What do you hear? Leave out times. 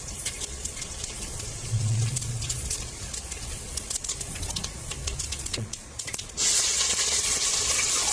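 Whole spices crackling and spluttering in hot oil in an aluminium pressure cooker.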